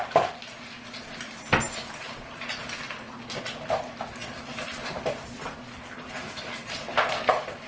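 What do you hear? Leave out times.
Dogs and cats eating dry kibble from plastic slow-feeder bowls and a metal bowl on a tile floor. The sound is an irregular run of clinks, rattles and knocks as food and bowls are pushed about, over a faint steady hum.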